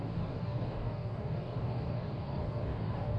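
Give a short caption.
Single turboprop engine and propeller of a Cessna 208 Caravan running steadily, heard inside the cockpit as the aircraft rolls along a wet runway.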